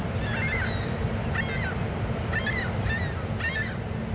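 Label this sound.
birds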